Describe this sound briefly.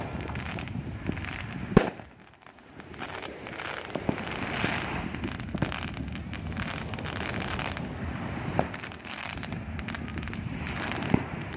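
Fireworks going off: steady crackling and fizzing with sharp bangs scattered throughout.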